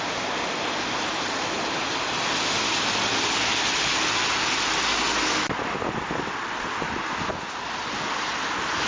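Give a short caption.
Road traffic going by, with wind buffeting the microphone.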